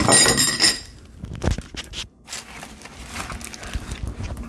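Cardboard shipping box being handled on a table: a loud rustling scrape in the first second, then quieter with a few soft knocks and rustles.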